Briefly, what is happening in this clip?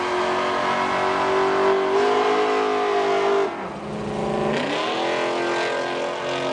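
Mopar muscle cars at the drag strip: engines idle and blip in a low rumble.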